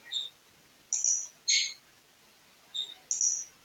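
A few faint computer mouse and keyboard clicks over near silence.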